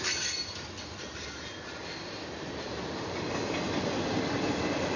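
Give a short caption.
Freight cars rolling past in a steady run of wheel-on-rail rumble and clatter.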